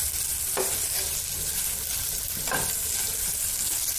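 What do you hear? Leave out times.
Diced potatoes and green chillies sizzling steadily in oil in a nonstick frying pan.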